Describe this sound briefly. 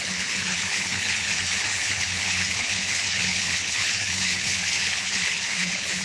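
Water gushing hard from an irrigation pump set's discharge pipe: a steady dense rushing splash, with a steady low hum underneath.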